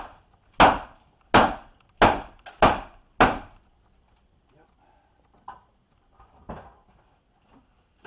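Six hard blows on wooden wall framing during demolition, about one every two-thirds of a second, followed by a few lighter knocks.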